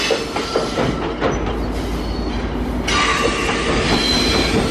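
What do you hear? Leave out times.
Commuter train of bilevel coaches passing close by, wheels squealing and clattering on the rails.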